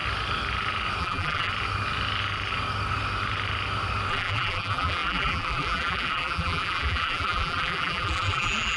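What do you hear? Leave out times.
Chorus of swamp frogs calling: a steady trilling band under evenly repeated calls.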